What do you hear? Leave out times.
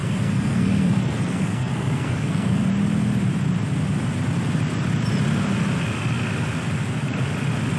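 Dense jam of motorcycles and scooters with their engines idling and creeping at low revs, a steady low engine hum with no break.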